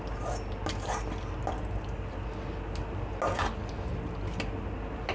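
Raw chicken pieces being set down one by one in an empty metal kadai, with scattered soft knocks and clinks of metal. The sharpest knock comes about three and a half seconds in.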